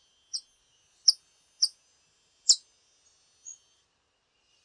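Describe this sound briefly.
Blue-naped chlorophonia calling: short notes and a dense burst of chatter.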